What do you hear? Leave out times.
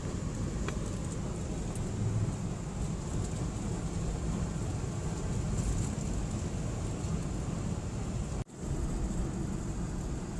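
Steady low rumble of a car's road and engine noise heard from inside the cabin while driving at speed.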